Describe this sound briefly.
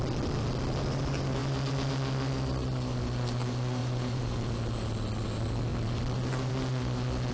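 A Parrot AR.Drone quadcopter's electric motors and propellers, very loud from the camera it carries, holding a steady whirring pitch.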